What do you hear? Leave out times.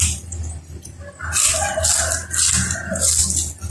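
Crisp Chinese cabbage leaves crackling as they are torn apart by hand, among close-up eating and chewing sounds.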